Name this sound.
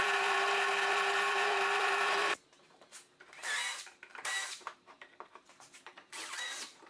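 drill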